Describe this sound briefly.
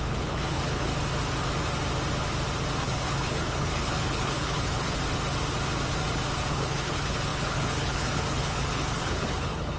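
Helicopter running steadily: a constant loud drone with a strong, even low hum under it.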